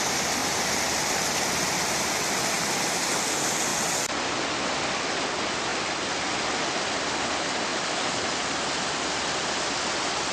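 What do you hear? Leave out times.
Mountain stream rushing over granite boulders in shallow rapids: a loud, steady rush of white water.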